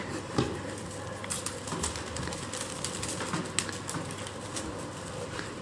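A cat's paws pattering and its claws tapping on a wooden floor as it plays with a dragged ribbon bow, in a run of light, irregular clicks and scuffs.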